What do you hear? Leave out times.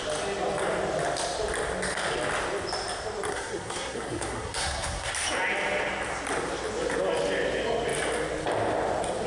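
Table tennis ball being struck by rubber paddles and bouncing on the table in rallies: sharp, irregular clicks, with voices in the hall behind.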